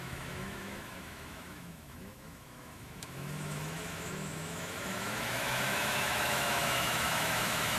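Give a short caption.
Land Rover engine revving hard under load in three long surges, its pitch rising and falling with each, as it pulls a towed Suzuki through deep mud. The tyres churn the mud as it goes.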